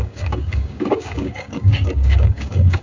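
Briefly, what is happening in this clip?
Dressmaking scissors cutting along a curved line through a sleeve pattern laid over stiff fusible stay: an irregular run of short snips with dull low knocks as the blades and hand work against the cutting table.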